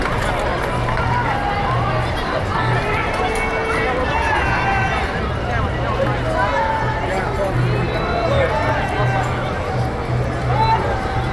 Marble Arch, Oxford St, London, UK - Anti-lockdown Freedom March
Binaural recording from the anti-lockdown freedom march in central London on Saturday 25th March. Attended by 25,000 to 500,000 people.